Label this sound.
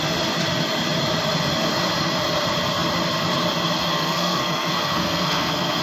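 machine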